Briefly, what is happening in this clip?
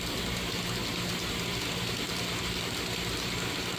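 Model train running on layout track: a steady rolling noise with a constant hum.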